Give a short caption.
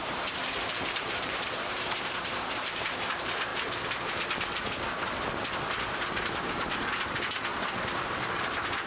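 Soil screening machine running: trommel drum turning, with soil and root debris pouring onto and riding along conveyor belts in a steady, dense rushing noise.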